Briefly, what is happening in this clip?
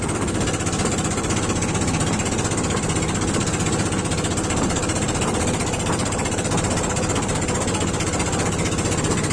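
Engine of a motorised outrigger boat (bangka) running steadily at cruising speed, a loud, fast, even putter that does not change, with water hissing and splashing along the hull.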